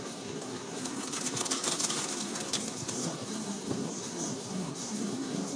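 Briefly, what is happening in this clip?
Automatic car wash heard from inside the car.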